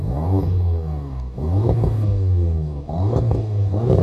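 Audi S3 8V's turbocharged 2.0-litre four-cylinder engine free-revved through a Scorpion stainless-steel cat-back exhaust, blipped about four times, each rev rising sharply and falling away, with crackles around the peaks.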